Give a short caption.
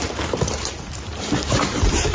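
Tissue paper rustling with scattered light clicks and taps as a purse with gold chain straps is handled in a cardboard box.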